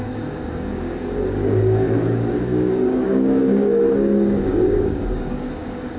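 A motor vehicle passing, rising from about a second in and fading out before the end. Its pitch shifts in steps as it goes by.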